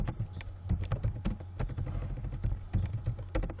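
Computer keyboard typing: a run of irregular key clicks over a steady low hum.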